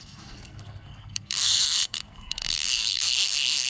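Fly reel's click-and-pawl ratchet buzzing rapidly while a hooked bluegill is played on a fly rod. It starts about one and a half seconds in with a few sharp clicks, then runs on steadily.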